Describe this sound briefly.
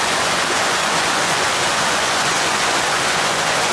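Steady sound of moving, bubbling water in aerated koi holding tanks, an even wash of noise with no break or change.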